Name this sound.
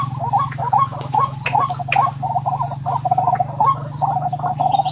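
bird call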